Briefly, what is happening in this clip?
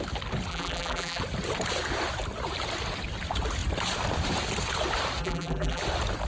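Wind buffeting the microphone over choppy water, with water slapping against a kayak and irregular splashes from paddle strokes.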